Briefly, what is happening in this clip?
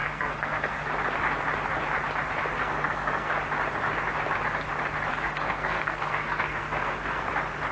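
Audience applauding.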